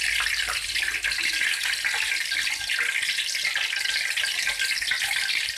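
Shrimp-and-vegetable batter fritters (bakwan udang), freshly dropped in, deep-frying in a wok of hot oil: a steady sizzle thick with small crackling pops.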